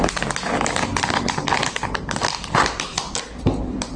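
Clear plastic packaging crinkling and rustling as a selfie stick tripod is handled and pulled out of its bag, with one sharper crackle about three seconds in.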